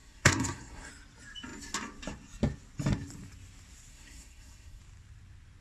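Handling knocks of a small steel wood stove, built from a helium tank, as it is turned and stood on end on a wooden bench. There is a sharp knock about half a second in, then several lighter knocks and clatters over the next three seconds.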